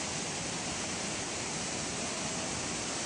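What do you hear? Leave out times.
Whitewater rapids: a big river crashing over boulders, a steady, loud rushing of water that does not change.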